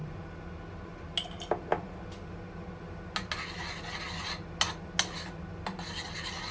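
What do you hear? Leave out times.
A small metal spoon clinks several times against a glass salt jar.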